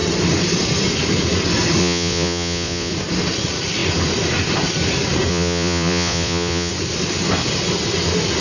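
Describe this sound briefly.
Freight train tank cars rolling past on steel rails: a steady hiss and rumble of wheels on track, with scattered clicks and brief high wheel squeals now and then.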